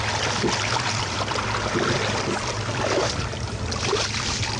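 River water splashing and sloshing as a catfish is let go by hand over the side of a boat, with a few sudden louder splashes scattered through.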